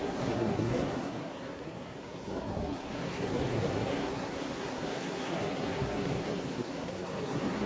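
Steady rushing noise, like wind on a microphone or surf, swelling and fading slowly.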